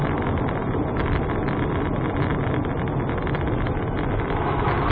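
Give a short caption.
Steady road noise of a car driving on a wet road, heard from inside the car: tyre hiss on the wet surface with engine noise underneath.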